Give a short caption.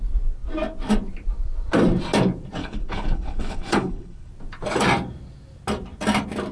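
PVC pipe being worked into bent metal pipe clamps: a string of irregular clicks, knocks and short scrapes of plastic against metal.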